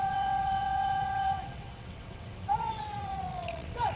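A bugle holding one long, steady high note that stops about one and a half seconds in, followed near the end by a second drawn-out tone that falls in pitch, as the guard stands on arms reversed in salute to the fallen.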